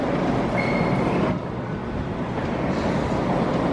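Hard plastic wheels of a Penny Nickel cruiser skateboard rolling over a smooth terminal floor, a steady rolling rumble. A brief high-pitched tone sounds about a second in.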